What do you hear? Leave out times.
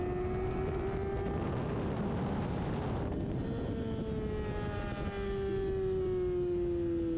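Kawasaki ZX-6R 636 inline-four sportbike engine at high revs on track, its pitch sliding down and back up several times as the rider works the throttle and gears through the corners, over heavy wind rush at the helmet.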